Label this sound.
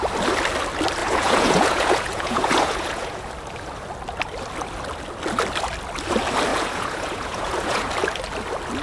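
paper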